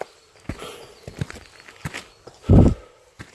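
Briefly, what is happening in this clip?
A hiker's footsteps on a dry, gritty decomposed-granite mountain trail: irregular crunching and scuffing steps, with a few heavier thumps along the way.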